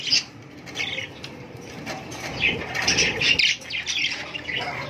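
Caged budgerigars chirping and chattering in many short high bursts while they feed, with wing flutters among them.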